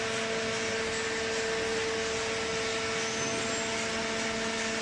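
Hydraulic cardboard baler's motor and pump unit running: a steady, unchanging machine hum with a constant tone over an even hiss.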